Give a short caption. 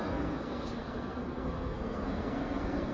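City street traffic heard from a moving bicycle: a steady rumble of road noise.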